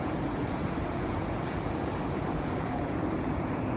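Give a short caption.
Steady city traffic noise from a busy multi-lane road below: a continuous rumble and hum of passing cars, vans and buses.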